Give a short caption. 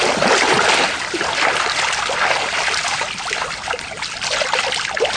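Water splashing and sloshing as people wade through a shallow stream and sweep their hands through the water.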